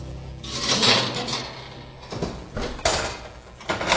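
Cookware being handled at the oven and stovetop: a sharp click, then several short scraping, rattling noises of pans being moved.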